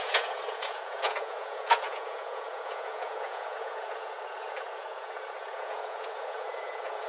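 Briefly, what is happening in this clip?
JCB 3DX backhoe loader working soil: steady machine running noise with clattering knocks from the bucket and soil.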